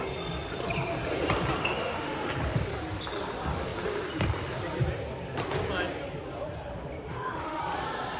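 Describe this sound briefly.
Badminton rally in a large sports hall: sharp racket hits on the shuttlecock and players' footfalls on the court floor, echoing in the hall, with people talking throughout.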